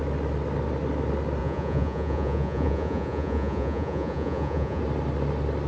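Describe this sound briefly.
2018 3-ton Bard wall-mount heat pump running steadily in cooling mode: a constant low hum with an even, airy rush over it, with no change in speed or level.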